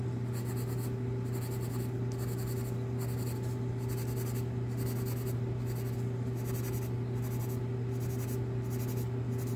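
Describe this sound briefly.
No. 2 graphite pencil scratching across sketch paper in shading strokes, over a steady low hum.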